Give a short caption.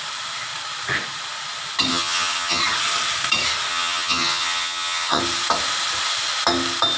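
Vegetables sizzling in a hot wok over a gas flame, a steady frying hiss that eases slowly. A metal spatula scrapes and knocks against the pan now and then as the broccoli is stir-fried.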